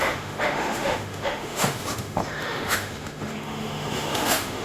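A small dog playing with a cloth toy on a towel: faint snuffling breaths with scattered soft clicks and rustles at irregular moments.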